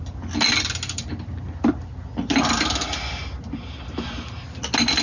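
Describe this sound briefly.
Three short bursts of rapid metallic clicking and rattling from hand tools and metal parts being worked on an ATV's front suspension.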